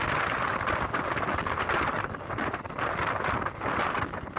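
Hidromek 410LC UHD excavator's diesel engine and hydraulics working as it empties its bucket into a dump truck and swings back, under gusty wind buffeting on the microphone.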